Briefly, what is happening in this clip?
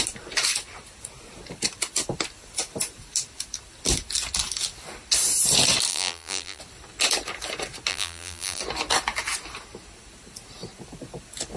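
Clear plastic hang-tab bags crinkling and rustling as booster packs are slid in and sealed, with tearing sounds of adhesive being peeled.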